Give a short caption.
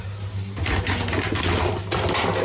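Cat litter being raked and poured in a litter tray: a dense run of rustling, rattling granules with many small clicks and scrapes.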